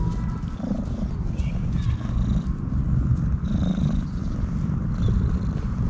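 Domestic cat purring loudly while being stroked, a steady low rumble.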